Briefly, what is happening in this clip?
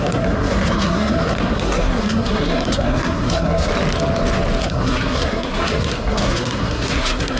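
Footsteps walking along a wet, muddy path: a run of irregular soft clicks over a steady outdoor hiss.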